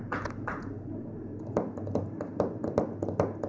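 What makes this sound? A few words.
clicks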